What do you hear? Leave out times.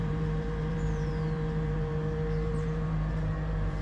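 Steady, loud laundry-plant machine noise: a low hum under a hiss.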